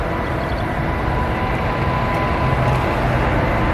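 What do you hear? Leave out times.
Jet engines of an ANA Airbus A380, four Rolls-Royce Trent 900s, running as the aircraft rolls along the runway, a deep rumble with a steady whine on top that grows slowly louder as it approaches.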